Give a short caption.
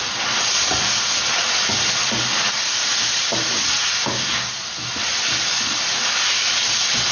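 Chicken and liver sizzling in a nonstick wok, a steady frying hiss.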